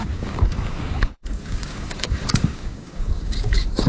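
Scattered knocks and clicks of fishing gear being handled in an inflatable boat, over a low rumble of wind and water.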